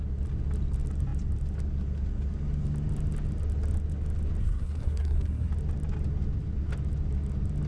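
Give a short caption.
Car engine heard from inside the cabin while driving on a snowy road: a steady low drone.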